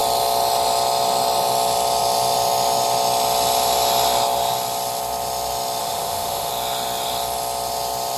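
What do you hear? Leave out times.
Airbrush spraying paint.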